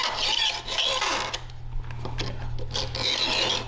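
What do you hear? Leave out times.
Metal hand file scraping back and forth over the teeth of an old bandsaw blade section, dulling the teeth and taking out their set so the edge is no longer sharp.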